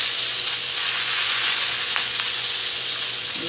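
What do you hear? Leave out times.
Salmon fillet pan-frying in a stainless-steel skillet in a little oil: a steady sizzle.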